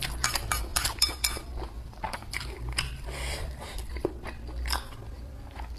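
Close-miked eating sounds: a person chewing a mouthful of hot pot food, with quick wet mouth clicks that come thick and fast for the first second and a half and then thin out.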